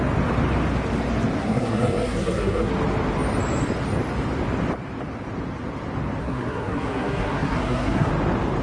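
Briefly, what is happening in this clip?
Freight train rolling past, a steady rumble of wheels and wagons on the rails, with wind on the microphone.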